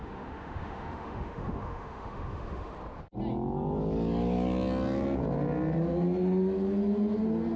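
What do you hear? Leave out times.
Vehicle on the move: a steady rumble of engine and road noise.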